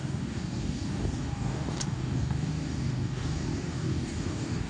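Steady low rumble of outdoor background noise, like distant traffic, with two short, sharp high chirps: one right at the start and one about two seconds later.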